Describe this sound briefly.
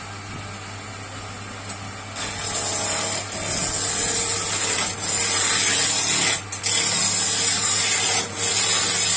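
A power tool working a piece, with a steady low motor hum throughout.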